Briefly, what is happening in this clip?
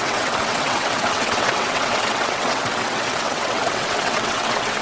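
Mountain stream rushing over rocks close by: a loud, steady wash of water that starts and cuts off suddenly.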